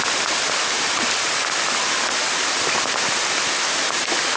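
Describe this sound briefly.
Rain falling steadily on a lake's surface: an even hiss with many separate drop taps throughout.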